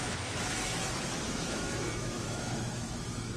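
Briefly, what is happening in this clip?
A loud, steady rushing noise over a low hum.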